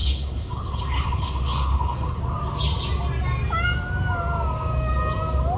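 Kittens meowing, with a long drawn-out meow a little past the middle, over a steady low rumble.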